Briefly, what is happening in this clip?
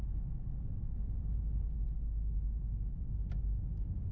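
Inside the cab of a 1990 Toyota Land Cruiser FJ62 on the move: its inline-six engine running steadily under a low road rumble.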